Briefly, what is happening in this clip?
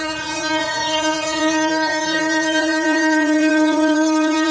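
Air horn of an electric locomotive on a passing train, sounding one long, loud, steady blast.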